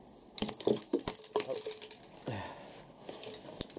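Grey PVC pipe pieces knocking and clattering on a concrete floor as they are handled, a quick run of sharp knocks, some with a short hollow ring, then a few scattered clicks.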